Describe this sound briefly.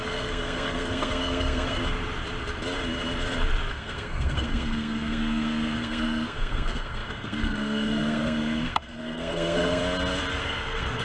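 A TM Racing 250cc dirt bike engine under way, its pitch repeatedly rising as it accelerates and dropping back.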